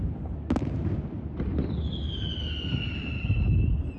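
Fireworks display: a sharp bang about half a second in over a steady low rumble of bursts. From about two seconds in comes a high whistle that slowly falls in pitch, typical of a whistling firework.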